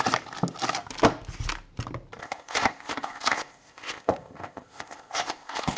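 Foil trading card packs crinkling and rustling as they are handled, pulled from their box and set down on a table, in irregular crackly bursts.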